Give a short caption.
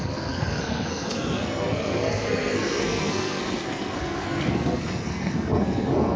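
City street traffic heard from a moving bicycle: cars, buses and motor scooters passing, with wind rumbling on the microphone.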